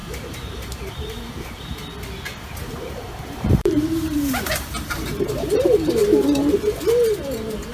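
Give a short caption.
Domestic pouter pigeon (buchón) cooing.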